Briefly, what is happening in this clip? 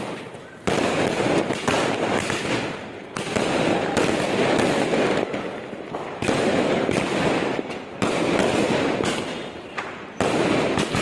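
Aerial fireworks, sky rockets, bursting overhead one after another, with dense crackling from the stars.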